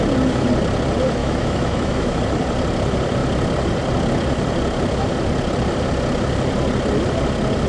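A fire engine's diesel engine idling steadily.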